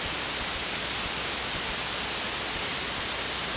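Idle output hiss from two audio amplifier boards with no signal, boosted 18 dB: a steady hiss. Most of it comes from the Class D amplifier; the linear Class AB amplifier, built on a TDA7375AV chip, is much quieter.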